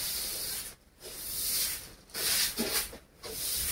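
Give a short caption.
Straw hand broom sweeping a laminate floor: short brushing swishes repeated in an uneven rhythm.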